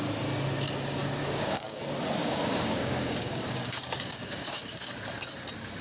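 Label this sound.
hand tools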